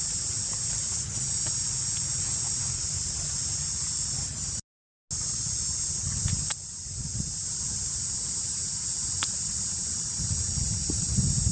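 Steady high-pitched insect chorus droning without a break, over a low rumble. The sound cuts out completely for about half a second around five seconds in.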